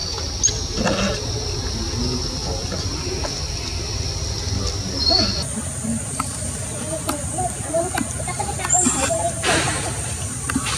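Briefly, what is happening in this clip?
Insects droning steadily at a high pitch.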